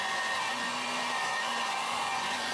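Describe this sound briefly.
Electric heat gun blowing hot air steadily onto the solder-seal heat-shrink connectors of a wire splice, with a faint whine over the rush of air.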